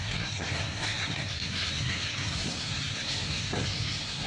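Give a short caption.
Cumin seeds frying in bubbling melted butter in a nonstick wok: a steady sizzling hiss as the seeds temper, stirred with a wooden spoon that gives a few light scrapes and taps.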